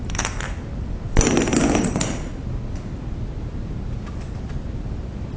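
A sharp knock followed by about a second of clinking, metallic-sounding clatter, with a few light clicks before it and again a few seconds later.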